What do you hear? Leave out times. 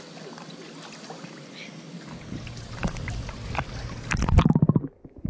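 Pool water lapping and sloshing against a camera held at the water's surface, with small splashes.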